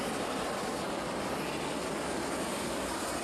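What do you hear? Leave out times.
Steady rushing noise of gas burners in a glassblowing hot shop: the hand torches and glory hole firing, with the shop's ventilation.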